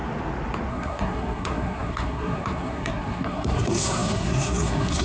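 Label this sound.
spatula scraping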